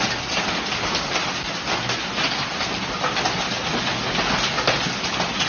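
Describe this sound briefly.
Hailstones falling and pelting the ground, a dense steady clatter of small impacts.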